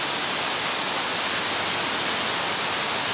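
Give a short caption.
Insects chirping.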